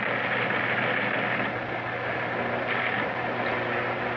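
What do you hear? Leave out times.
Teletype machine printing: a fast, continuous clatter of typing strokes that swells and eases in bursts, over a faint steady low hum.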